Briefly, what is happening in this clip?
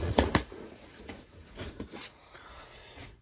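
A hand tool scraping and slicing along the taped seam of a cardboard shipping box.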